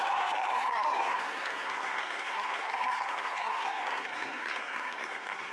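Audience applauding and cheering, with a couple of whoops about two and a half seconds in; the applause slowly fades.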